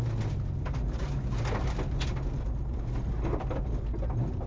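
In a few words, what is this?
rally car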